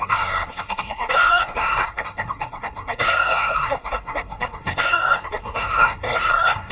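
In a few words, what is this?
chicken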